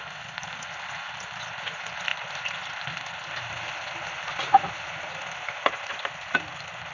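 Banana sticks wrapped in lumpia (spring-roll) skin deep-frying in hot oil in a pot: a steady sizzle from rolls just put into the oil, with a few sharp clicks and pops, the loudest about four and a half seconds in.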